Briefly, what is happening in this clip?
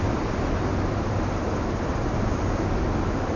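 Ocean surf breaking and washing in among shore boulders.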